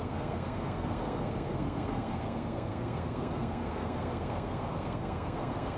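Strong wind and the noise of a moving car, a loud, steady roar with no breaks, heard from inside the vehicle as the storm's rear flank downdraft winds arrive.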